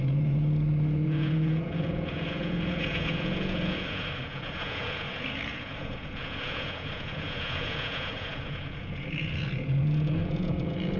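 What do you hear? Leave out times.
Lifted Chevy Avalanche's V8 with a Flowmaster exhaust pulling the truck through sand, its note rising in several surges of throttle, heard from a camera mounted on the hood.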